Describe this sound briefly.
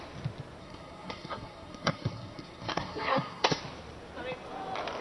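Badminton rally.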